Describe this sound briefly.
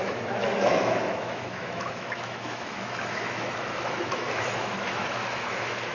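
Pool water sloshing and splashing as a person works their legs through the water in a heel-touch exercise, with a steady low hum underneath.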